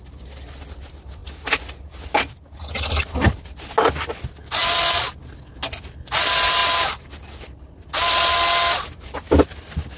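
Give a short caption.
Scattered clicks, knocks and metal clinks of hand tools and copper wire being worked in a bench vise.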